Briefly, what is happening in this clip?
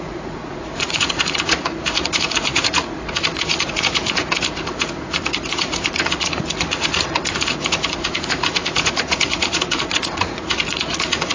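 Fast typing on a Xenics Stormchaser mechanical keyboard with Cherry MX Blue clicky switches: dense runs of sharp key clicks with brief pauses.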